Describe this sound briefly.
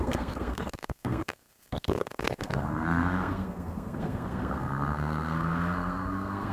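Motorcycle engine running under way, with road and wind noise.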